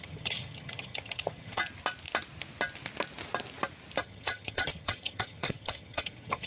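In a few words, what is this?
clicks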